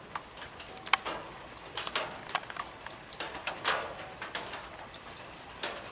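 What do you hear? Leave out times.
A steady high-pitched chorus of night insects such as crickets, with scattered irregular faint clicks and taps over it.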